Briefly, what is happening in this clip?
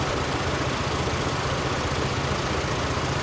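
Motorbike engine slowing from riding speed with wind and road noise.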